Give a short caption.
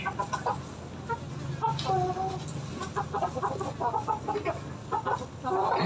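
Silkie chickens clucking quietly in short, scattered calls, with a low steady hum underneath.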